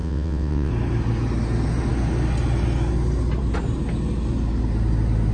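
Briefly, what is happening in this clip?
Hitachi ZX130-5N excavator's diesel engine running steadily under hydraulic load as the boom, arm and bucket are worked, its level swelling a little now and then.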